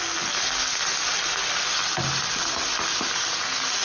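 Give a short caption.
Ground beef with spices sizzling in a non-stick frying pan while being stirred with a wooden spoon, a steady hiss broken by occasional knocks of the spoon against the pan.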